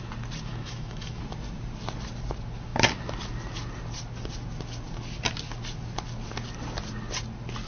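A stack of trading cards being flipped through by hand: faint, irregular clicks and slides of card stock, one sharper snap about two and a half seconds in, over a faint low hum.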